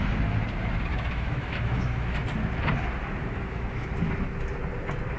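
Distant dump truck engine running steadily as the truck climbs a steep dirt road, heard as a low rumble mixed with outdoor air noise, with a brief click about two and a half seconds in.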